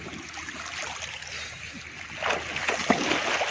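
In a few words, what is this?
water splashing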